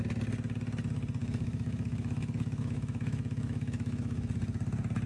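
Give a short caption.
Icebear Maddog Gen V scooter engine running steadily, fed by a newly installed electric fuel pump that replaces the factory vacuum pump.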